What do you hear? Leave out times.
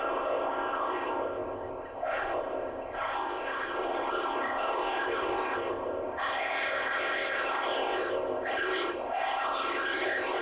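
Leslie RS5T-RF five-chime air horn (1978, standard 31/55 bell reversal) blowing loud chord blasts: a few shorter blasts with brief breaks.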